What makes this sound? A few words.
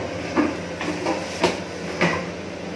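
pots and pans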